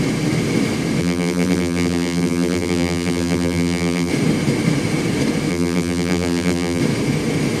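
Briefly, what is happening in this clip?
Hotpoint Ultima S-Line tumble dryer running a cycle: a loud, steady whir of motor and fan as the drum turns, tumbling a load of clothes.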